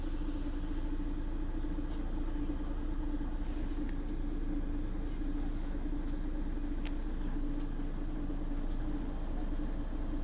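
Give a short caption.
Mercedes-Benz Citaro G C2 articulated bus idling at a stop: a steady engine hum with a strong low tone.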